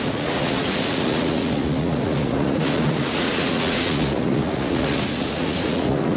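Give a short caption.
Wind buffeting the microphone and the rush of sea spray and water against the hull on the bow of a fast boat running through swell, with a low engine drone underneath.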